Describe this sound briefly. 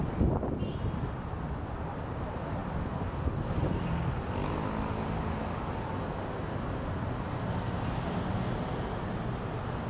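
Busy city road traffic: a steady rumble of cars and motorbikes passing close by, with a few louder vehicles swelling up and fading.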